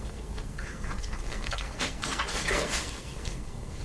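Cooked crawfish shell being cracked and peeled by hand: a run of small irregular crackles and clicks, busiest about halfway through.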